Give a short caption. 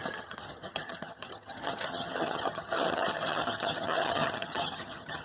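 Cardboard box of plastic knives being torn open by hand along its perforated flap: irregular ripping and crackling of the cardboard, with sharp clicks from the plastic cutlery inside.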